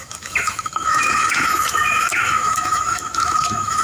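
Spinning reel being cranked to take up line after a cast, with irregular light clicks from the reel.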